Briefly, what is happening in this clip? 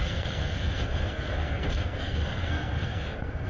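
Wind buffeting an action camera's microphone: a gusty low rumble and hiss that rises and falls.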